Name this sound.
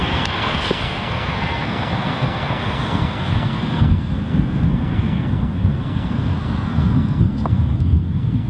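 wind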